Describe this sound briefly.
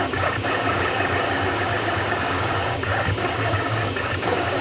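Anycubic Kossel delta 3D printer running a print: a steady mechanical hum with short pitched chirps from its stepper motors as the print head moves.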